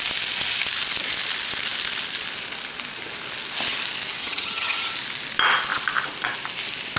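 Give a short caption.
Scrambled eggs sizzling in a nonstick frying pan.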